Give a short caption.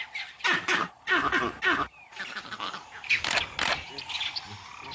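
Vervet monkeys giving alarm calls at a leopard.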